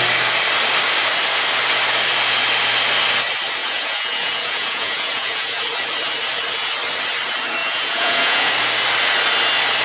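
Portable band saw in a bench stand running and cutting through a factory rear shock part, a loud steady whir. The level dips and the low hum drops out from about three and a half to eight seconds in.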